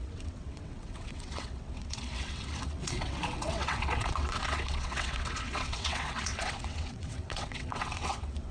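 Sticky slime being kneaded and pulled by hand in a clear plastic container: crinkling plastic and a run of crackles and sharp clicks, which gets busier and louder about three seconds in.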